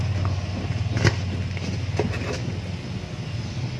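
A few light knocks and clicks of an aluminium tube cake pan being handled and lifted off a cake turned out onto a plate, the sharpest about a second in, over a steady low hum.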